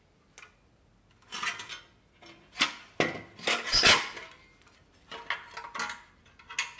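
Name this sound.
metal parts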